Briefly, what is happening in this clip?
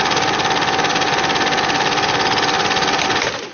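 Steady whirring clatter of a running cine film projector, with a constant whine.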